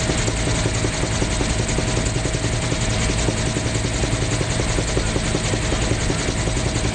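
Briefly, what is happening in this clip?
Helicopter in steady cruise heard from on board: a loud, unchanging drone of rotor and engine with a constant whine running through it.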